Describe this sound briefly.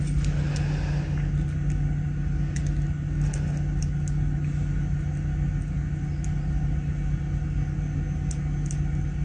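Small scattered metallic clicks and scrapes of a flat-tip lock pick and tension wrench working the pins inside a padlock.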